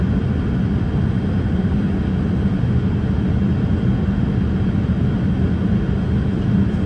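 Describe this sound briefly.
Steady cabin noise inside a Boeing 787-8 in flight: an even, low rumble of engines and airflow with a faint high tone above it.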